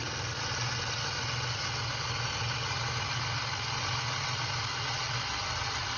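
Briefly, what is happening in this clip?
StewMac Safe-T-Planer spinning in a drill press, its cutters shaving the face of a wooden handle block as it is fed across: a steady whir and cutting hiss with a few sharp ticks.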